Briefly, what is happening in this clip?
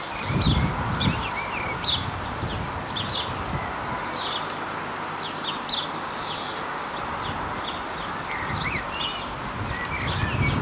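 Small birds chirping and singing over a steady background hiss.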